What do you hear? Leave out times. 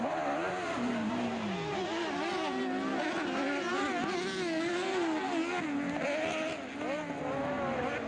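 Several autocross race cars' engines revving up and down as they race, their pitches overlapping and rising and falling throughout.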